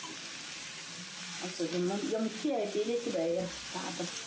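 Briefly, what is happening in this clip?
Sliced onions and other food sizzling in oil in a frying pan, stirred with a fork.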